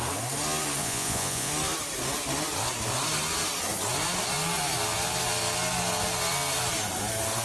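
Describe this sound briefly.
Chainsaw running and cutting up a fallen tree, its engine revving up and down over and over.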